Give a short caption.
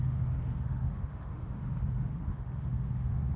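Horse cantering on a sand arena, its hoofbeats coming as irregular low thuds.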